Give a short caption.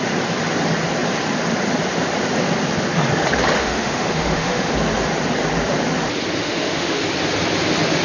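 A mountain stream rushing and splashing over rocks: a steady sound of flowing water.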